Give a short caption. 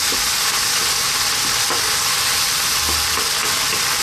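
Chopped onion, tuna and olives frying in olive oil in a non-stick wok with a steady sizzle, while a wooden spoon stirs and scrapes through them. Occasional light clicks of the spoon against the pan.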